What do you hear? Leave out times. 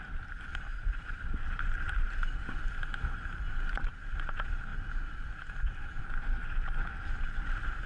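Mountain bike descending a rough enduro trail: wind rushing on the microphone and a low rumble from the tyres, a steady high-pitched buzz, and scattered sharp knocks and rattles of the bike over rocks.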